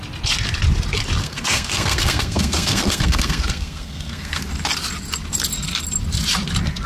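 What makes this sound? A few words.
cage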